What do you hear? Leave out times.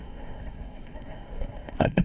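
Underwater sound through a diver's camera housing: water rushing and gurgling past the housing, with scattered small clicks and crackles.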